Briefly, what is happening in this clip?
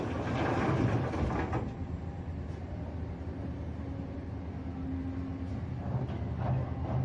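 Caterpillar 365CL crawler excavator's large diesel engine running steadily under working load.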